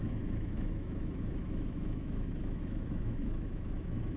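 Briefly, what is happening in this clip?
John Deere 2755 tractor's four-cylinder diesel engine running steadily, heard from inside the cab.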